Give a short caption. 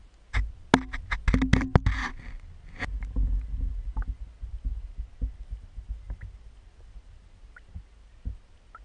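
Water splashing and sloshing as a hand net is worked through shallow lake water while netting crawfish.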